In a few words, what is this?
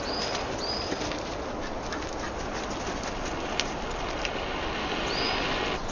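flint and steel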